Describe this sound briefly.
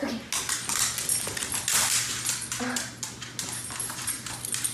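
A dog playing with a toy on a hard floor.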